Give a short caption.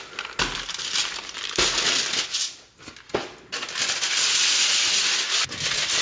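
Aluminum foil crinkling and rustling as a sheet is handled.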